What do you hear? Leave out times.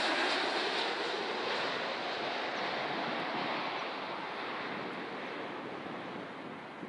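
Lufthansa Airbus A330-300 twin-engine jet airliner on landing approach, gear down, passing low overhead.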